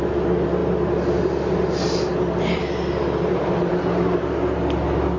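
Steady machinery hum at a constant pitch, loud and unchanging, with a brief hiss about one and a half seconds in.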